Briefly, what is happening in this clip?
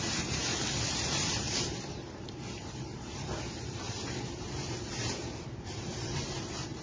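Hands rubbing and squeezing grated coconut in a plastic basin.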